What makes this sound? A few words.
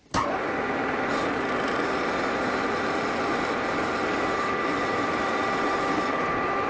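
lathe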